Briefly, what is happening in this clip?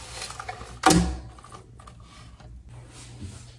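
Handling noise as a hand rummages at a hair dryer and its cord in a wooden storage box.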